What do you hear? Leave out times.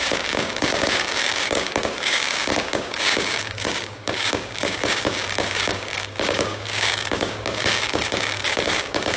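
Aerial fireworks bursting in quick succession.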